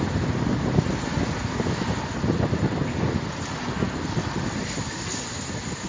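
Road noise of a car driving along a wet street, heard from inside the car: a steady low rumble with a faint hiss, easing slightly toward the end.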